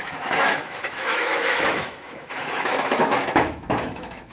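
Handling noise: rubbing and scraping as the phone is moved about, in two long stretches that die away near the end.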